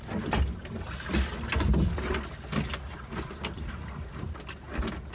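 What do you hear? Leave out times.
Irregular knocks and clatter on a small wooden fishing boat over a low rumble.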